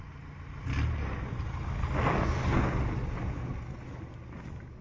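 Light single-engine taildragger bush plane landing and passing close by: its engine and propeller hum swells sharply about a second in, is loudest around two to three seconds in as the plane goes by on touchdown, then fades as it rolls away.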